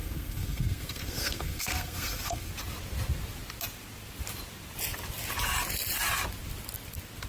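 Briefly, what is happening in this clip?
Sharp clicks now and then as tarp poles are clicked into place to set their length, over patches of low rumbling.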